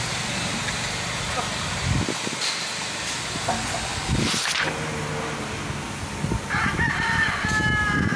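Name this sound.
rooster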